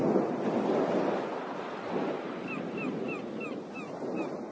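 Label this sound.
ocean surf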